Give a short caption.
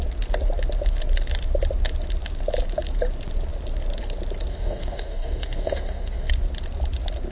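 Underwater sound from a camera on a coral reef: a steady low rumble of moving water with scattered sharp clicks and crackles throughout.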